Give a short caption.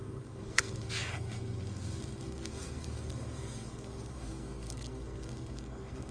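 Outboard motor of a boat on the river running steadily, a low even hum.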